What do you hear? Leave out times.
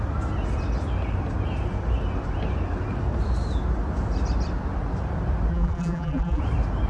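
Songbirds chirping now and then over a steady low background rumble.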